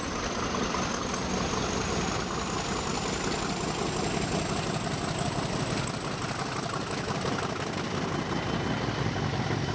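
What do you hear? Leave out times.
A diesel-hauled charter passes through a station.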